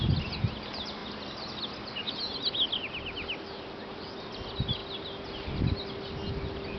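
Birds chirping and twittering in quick high notes, with a falling run of chirps about two seconds in. A faint steady hum joins in the second half, and there are a few low bumps.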